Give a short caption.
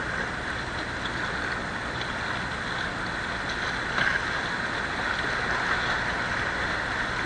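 Steady rush and splash of river current around a kayak's bow and paddle as it is paddled through choppy water.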